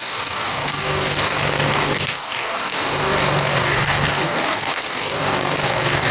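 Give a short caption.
Water trickling and splashing in a steady crackling patter.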